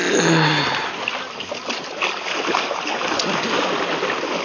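Water splashing and trickling as a fine-mesh drag net is hauled out of shallow pond water onto the bank, with many small splashes and drips. A brief voice sounds in the first second.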